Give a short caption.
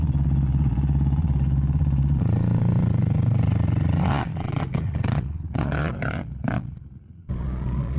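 Quad bike engine running with a steady throb.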